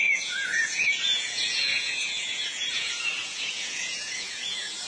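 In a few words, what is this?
birds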